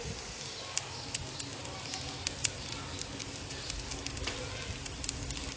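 Shrimp fried rice sizzling in a honeycomb-textured steel frying pan, a steady crackle with scattered sharp pops, over a low rumble.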